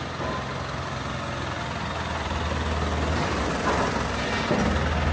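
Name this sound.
truck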